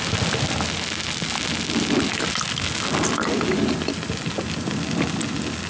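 Freshly poured beer fizzing in a glass, its foam head crackling with many small pops.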